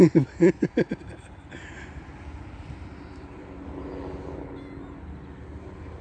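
A cat gives a quick run of about five short, loud calls, falling in pitch, in the first second or so. After that a steady traffic hum swells a little about four seconds in.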